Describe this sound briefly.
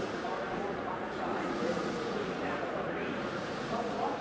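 Indistinct chatter of many people talking at once in a room, with no single voice standing out.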